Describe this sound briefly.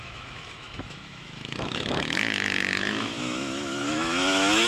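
Motocross bike engine heard up close from the bike itself, revving up and dropping back again and again as it is accelerated and shut off around a dirt track, with wind rushing over the microphone.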